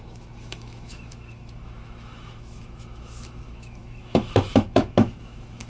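Five quick, sharp knocks on a tabletop, all within about a second, about three and a half seconds in, over a low steady hum.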